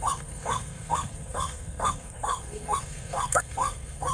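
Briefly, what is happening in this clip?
White-breasted waterhen (ruak-ruak) calling.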